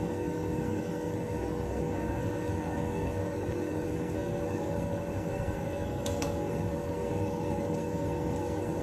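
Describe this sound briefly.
Maida khajoor dough pieces deep-frying in oil on a low flame, a steady gentle bubbling and sizzling over a steady hum.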